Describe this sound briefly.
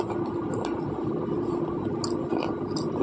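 A hard slate pencil being bitten and chewed right at the mouth: irregular sharp crunching snaps and gritty chewing clicks.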